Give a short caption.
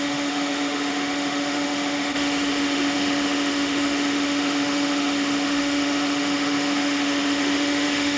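Electric stand mixer's motor running at high speed, its whisk beating eggs and sugar into a foam for sponge cake: a steady motor hum.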